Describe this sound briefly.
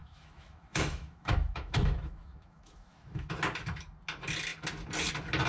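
Hand ratchet clicking in quick runs as it turns the bolts of a car's B-pillar seatbelt mount.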